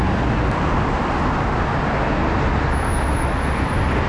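Steady street traffic noise with a low rumble. A faint high-pitched whine comes in about three seconds in.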